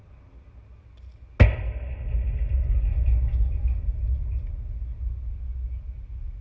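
A baseball striking the backstop fence near the microphone: one sharp bang about one and a half seconds in, followed by a loud low rumble from the shaken fence that fades over about four seconds.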